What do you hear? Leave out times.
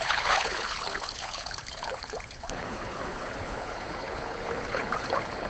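Shallow rocky stream running and trickling steadily, with a few sharp knocks.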